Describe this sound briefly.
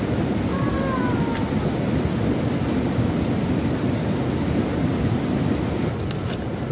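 Steady low rush of a shallow stream running over rocks.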